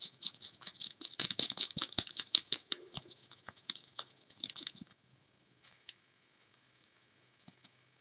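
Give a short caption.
A toothbrush scrubbing the greasy, wet metal gear housing of an old Black & Decker drill.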